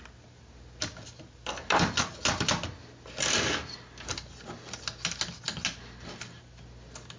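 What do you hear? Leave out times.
Irregular clicks, ticks and short rattles of small parts being handled: a precision screwdriver turning the small screws that hold oil-filled shocks to the plastic chassis of an RC rock crawler. A faint steady low hum runs underneath.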